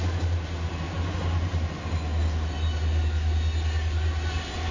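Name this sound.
freight train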